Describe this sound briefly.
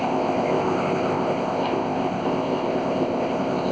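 Alstom AS 02 steel-wheeled metro train running at speed, heard from inside the car: a steady rumble of wheels on rail with a faint hum in it.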